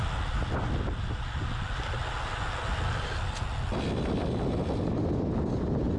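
Wind buffeting a bicycle-mounted camera microphone while riding a road bike, a loud steady low rumble with tyre and road noise. About three and a half seconds in it changes abruptly to a fuller, denser rush.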